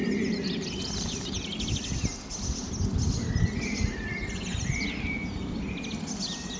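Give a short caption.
Small garden birds chirping and singing in short phrases over a steady low hum.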